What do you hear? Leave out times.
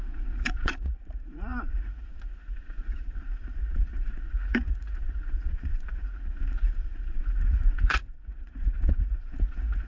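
Wind buffeting a helmet-mounted camera's microphone during a fast mountain-bike descent on a dirt trail, with a steady rumble from the rough ground. Several sharp knocks from the bike and camera jolting over bumps.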